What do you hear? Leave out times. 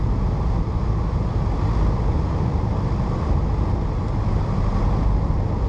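Piper Aztec's twin piston engines and propellers droning with a slow pulsing beat on final approach.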